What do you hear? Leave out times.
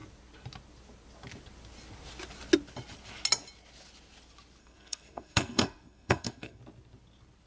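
Metal canning lid and screw band being set on a glass jar and twisted down: scattered light clicks and scrapes of metal on glass.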